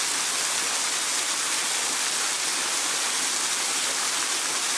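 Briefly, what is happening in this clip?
Waterfall cascading and splashing down a rock face: a steady, unbroken hiss of falling water, brightest in the high pitches.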